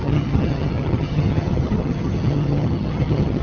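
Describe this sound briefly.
Container freight train hauled by a JR Freight EF510 electric locomotive passing close by, wheels clattering over the rail joints.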